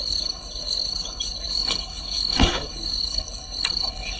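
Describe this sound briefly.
Insects chirping steadily in a high, pulsing trill.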